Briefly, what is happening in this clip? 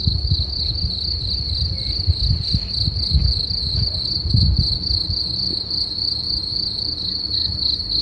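Crickets singing in the grass: one steady, high, finely pulsing trill that never breaks.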